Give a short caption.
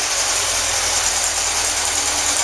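Powerhaus-built 2110cc air-cooled VW flat-four with twin carburetors, running steadily at idle on an engine stand.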